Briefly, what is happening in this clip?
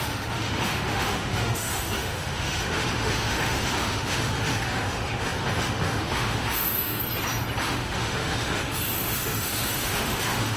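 Loaded intermodal freight wagons carrying semi-trailers rolling steadily past, a continuous low rumble with the rhythmic clickety-clack of wheels over rail joints.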